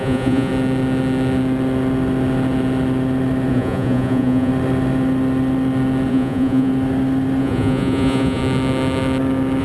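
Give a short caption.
Radio-controlled scale Tiger Moth model biplane's motor and propeller droning steadily in flight, heard from the onboard camera.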